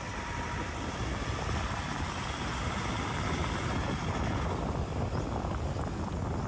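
Steady rumbling road noise of a slow-moving vehicle, mixed with wind buffeting the microphone.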